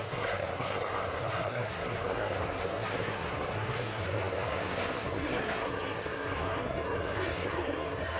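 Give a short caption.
Boeing 737 jet engines heard during landing and the roll-out along the runway.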